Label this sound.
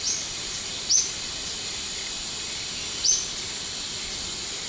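bird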